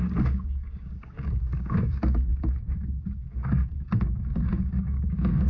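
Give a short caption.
Heavy low rumble of wind and water buffeting an action camera mounted on a surf kayak, with frequent splashes and slaps of sea water against the kayak as it rocks in the surf.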